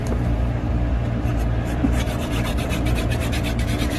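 Plastic nozzle of a liquid glue bottle rubbing and scratching across the back of a small cardstock panel as glue is laid on. It is faint, with quick little ticks that come more densely in the second half, over a low steady hum.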